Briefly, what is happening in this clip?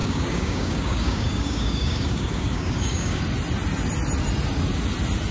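Steady road traffic noise from a jammed street of motorbikes, cars and trucks, a continuous low rumble of engines and tyres.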